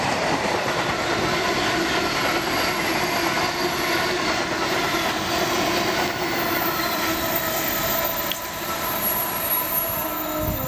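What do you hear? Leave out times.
Diesel-hauled freight train of covered steel-coil wagons passing close by: the locomotive's low rumble with some clicks comes in first.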